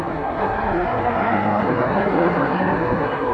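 City bus under way, its engine and drivetrain running steadily with road noise, heard from on board. A faint whine rises and falls in the second half.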